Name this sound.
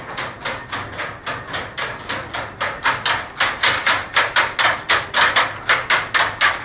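windmill machinery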